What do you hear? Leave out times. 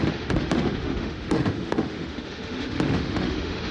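Aerial firework shells bursting in quick succession, their booms over a dense crackling hiss.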